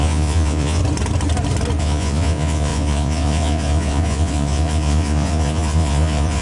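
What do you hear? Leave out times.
Drag car's engine idling loud and steady at the starting line.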